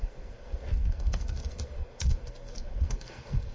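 Typing on a computer keyboard: an irregular run of key taps, a few of them louder than the rest.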